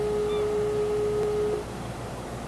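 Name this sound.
horn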